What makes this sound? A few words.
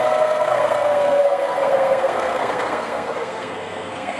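milling machine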